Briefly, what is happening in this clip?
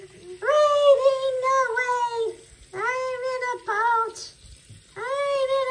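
A high-pitched voice making drawn-out, bending vocal sounds, with no clear words, over the steady hiss of tap water running into a sink full of soapy water.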